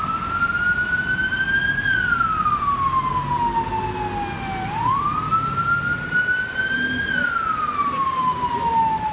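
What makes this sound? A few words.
siren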